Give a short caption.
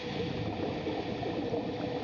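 Electric thruster motors of a homebuilt underwater ROV running, heard underwater: a steady whine at one pitch over a churning rush.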